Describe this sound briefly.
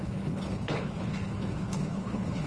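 Chewing and wet mouth sounds of people eating hoagie sandwiches.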